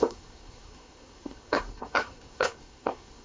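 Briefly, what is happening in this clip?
Silicone pop-it bubbles being pressed one after another and a pair of dice being rolled and landing on the silicone board. The result is scattered sharp pops and clicks, often in quick clusters of several, with pauses between.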